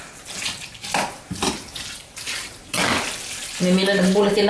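Metal spoon scraping and clinking against a large ceramic bowl as a moist mixture is stirred, in a series of short separate strokes. A voice starts talking near the end.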